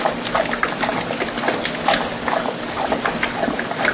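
Dog lapping water from a bowl: a run of small, wet, irregular clicks and slurps.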